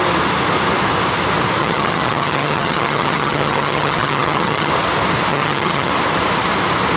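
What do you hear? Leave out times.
Steady rush of water pouring over a small stone weir into a stream, an even, unbroken noise.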